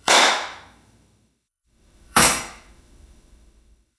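A single hand clap with its short room reverb tail, played as an impulse-response recording. About two seconds later comes a second sharp burst with a similar quick decay: the noise-burst impulse response of the same kind of room.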